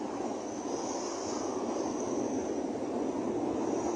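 Shallow ocean surf washing up the beach: a steady rush of water with a hiss of foam that swells twice.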